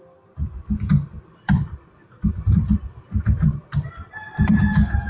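Keys typed on a computer keyboard in quick bursts of clicks, a command being entered. A thin, high tone is held for about a second near the end.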